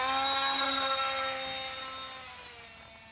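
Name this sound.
RC airplane motor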